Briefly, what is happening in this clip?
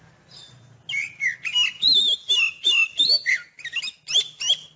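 Oriental magpie-robin (kacer) singing in three bouts of rapid, varied whistled phrases, with short pauses between them. A faint low hum runs underneath.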